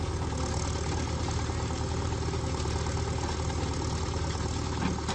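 Diesel engine of a JCB backhoe loader running steadily with an even low beat, its bucket braced against a tractor sunk in mud. A short knock sounds near the end.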